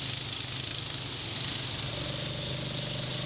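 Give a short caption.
Honda Rancher 420 ATV's single-cylinder four-stroke engine running steadily while riding a dirt trail, under a constant hiss.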